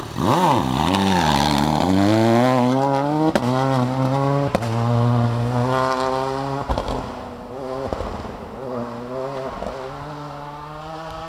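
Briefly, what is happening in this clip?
Rally car engine revving hard on a gravel stage, pitch rising and falling through gear changes and lifts, with tyre and gravel noise.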